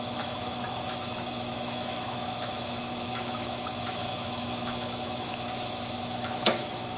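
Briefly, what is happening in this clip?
3D-printer filament extrusion line and its spool winder running: a steady machine hum with several constant tones, an even hiss and faint scattered ticks.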